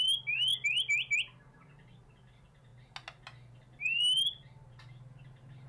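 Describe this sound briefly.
White-rumped shama (murai batu) singing: clusters of loud, quick rising whistled notes, with short clicks and chips between phrases.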